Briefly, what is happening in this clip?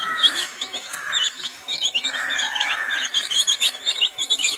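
A brood of domestic chicks peeping constantly: many quick, high chirps from several birds overlapping without a break.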